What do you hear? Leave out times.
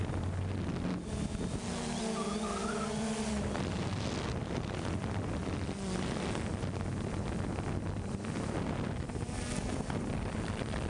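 3DR Solo quadcopter's motors and propellers running steadily, heard through its onboard camera, with wind rushing over the microphone; the low hum shifts in pitch now and then.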